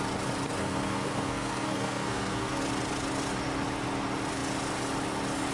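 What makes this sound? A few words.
car engine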